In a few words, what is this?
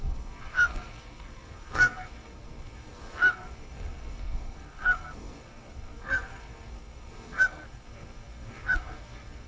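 goose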